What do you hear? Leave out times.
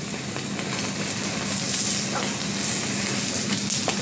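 Small fire of dry leaves and twigs crackling and hissing.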